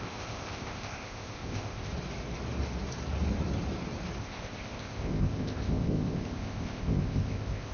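Steady rain falling, with a low rumble of thunder that builds about two and a half seconds in and rolls on, loudest in the second half.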